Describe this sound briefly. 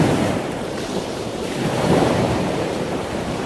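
Ocean surf.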